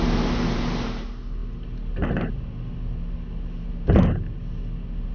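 Heavy cut AC compressor stator pieces being handled: a knock about two seconds in and a louder metal clank about four seconds in, over a steady machine hum. A rushing noise cuts off a little over a second in.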